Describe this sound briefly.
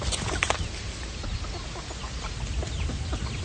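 A flock of chickens clucking as they feed, with short scattered calls throughout.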